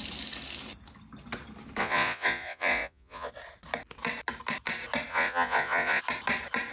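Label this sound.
water tap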